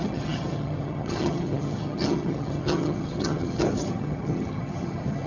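Scissors snipping through a paper sewing pattern along a curved line, a steady series of short crisp cuts.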